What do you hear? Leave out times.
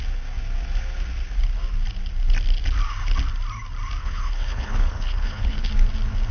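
BMW E30 318is four-cylinder engine revving up and down repeatedly as the car is driven hard through the course, over a steady low rumble.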